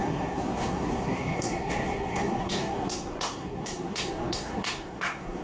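Irregular sharp clicks and knocks, about a dozen over a few seconds, from things being handled in a kitchen, over a steady faint hum.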